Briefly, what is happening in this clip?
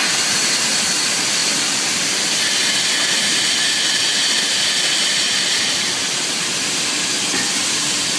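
Steady loud hiss of steam and air from EPP foam moulding machines running in production.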